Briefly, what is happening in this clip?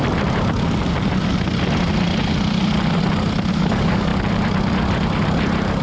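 Cage go-kart engine running flat out at a steady drone, heard onboard close to the engine, with little change in pitch.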